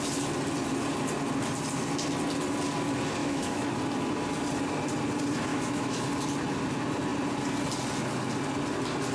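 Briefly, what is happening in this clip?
Small motor-driven sugarcane crushing mill running with cane stalks being fed through its rollers: a loud, steady drone from the motor and gearbox with irregular crackling as the stalks are crushed.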